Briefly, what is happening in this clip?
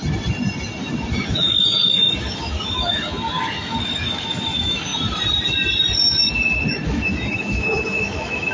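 ETR 485 Frecciargento electric train arriving along the platform.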